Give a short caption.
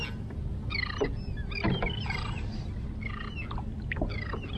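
Water lapping against a plastic fishing kayak's hull, with a few light knocks.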